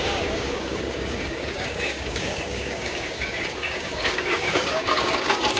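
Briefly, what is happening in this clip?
Busy street ambience: motor-scooter and car engines running nearby, with people talking in the background.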